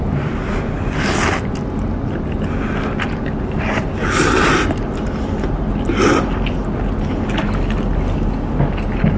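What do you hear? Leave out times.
People eating glass noodles with chopsticks: quiet chewing and a few short slurps, with occasional light clicks of chopsticks against ceramic bowls.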